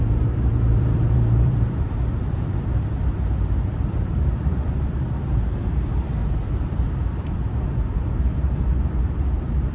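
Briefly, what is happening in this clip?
Cabin noise of a BMW 330i at highway speed: steady low road and engine rumble.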